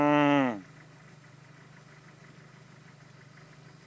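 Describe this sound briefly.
A person mooing loudly to call cattle.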